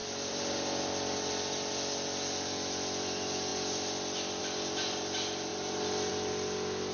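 Hammer mill (pulverizer) running steadily while grain is fed into its hopper for maize grits, giving a constant machine hum with several steady tones under a strong hiss.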